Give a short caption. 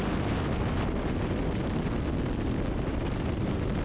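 A Boeing Stearman biplane's radial engine and propeller running in flight, heard from the open cockpit with heavy wind rush.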